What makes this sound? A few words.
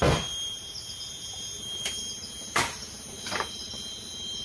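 hammering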